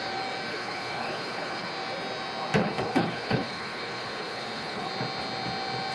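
Steady background hum with a faint constant tone, and a few light knocks about halfway through.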